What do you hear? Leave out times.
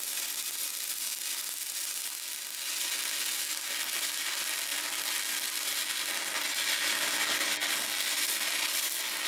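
Stick (MMA) welding arc at 200 amps.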